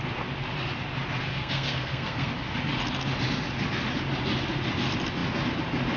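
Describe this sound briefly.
Baldwin 2-6-6-2 Mallet steam locomotive and its train of hopper cars rolling past close by, the wheels clickety-clacking over the rail joints.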